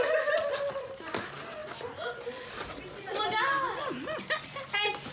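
People's voices talking and laughing, with no clear words.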